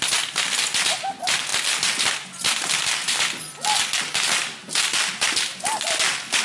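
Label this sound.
whip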